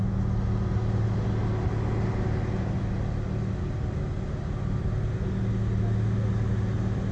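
Motor vehicle engine running with a steady low hum under road and wind noise, heard from inside the moving vehicle; the hum weakens for a few seconds midway and then returns.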